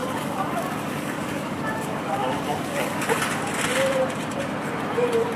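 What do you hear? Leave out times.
Railway station platform ambience.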